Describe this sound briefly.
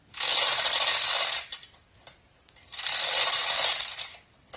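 Manual 2-ton chain fall ratcheting as its hand chain is pulled.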